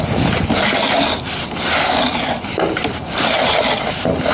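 Sewer inspection camera and its push cable being pulled back through the line, giving an irregular rubbing and scraping with a few sharp clicks late on.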